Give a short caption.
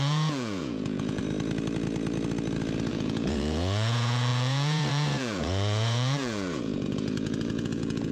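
Two-stroke chainsaw idling, with about six bursts of throttle in which the engine revs up and drops back to idle.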